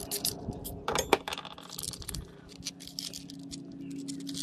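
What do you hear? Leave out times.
Quarter-inch ratchet clicking in quick runs as a 10 mm ignition-coil hold-down bolt is turned, with scraping and small clicks from handling the coils and their plastic connectors.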